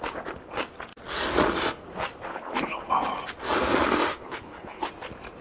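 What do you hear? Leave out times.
A person slurping white jjamppong noodles hard from a soup bowl.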